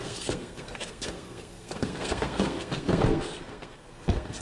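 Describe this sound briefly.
Bodies and feet thudding and scuffing on a wrestling mat during a grappling takedown drill.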